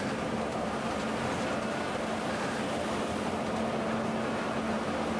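Steady engine drone and road noise inside a Scania coach cruising at highway speed, with a constant low hum. The bus is running flat out at its top speed.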